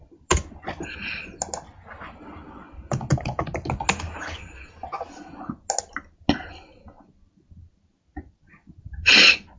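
Computer keyboard typing in short runs of keystrokes, with a few separate single clicks. Near the end comes one brief, louder hiss-like burst.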